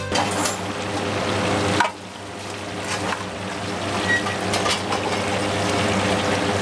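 Chicken katsu cutlets deep-frying in a large wok of hot oil: a steady sizzle, with a single metal clank about two seconds in as fried pieces are lifted out with a wire strainer and set on a tray.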